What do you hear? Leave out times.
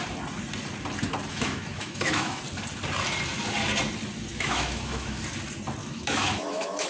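A spatula stirring and scraping shredded skipjack tuna and spice paste around a hot pan, in repeated strokes over a low sizzle of frying oil.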